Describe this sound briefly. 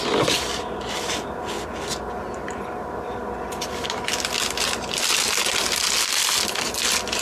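Clear plastic piping bag crinkling as it is handled and its top twisted to push the fake frosting down toward the tip.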